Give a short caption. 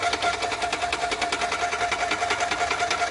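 Graco airless paint sprayer's piston pump running steadily with a rapid, even clatter, primed and pumping water through its hoses to flush them clean.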